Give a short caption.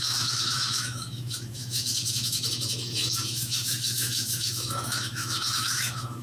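Manual toothbrush scrubbing against teeth in uneven bursts, with a steady low hum underneath.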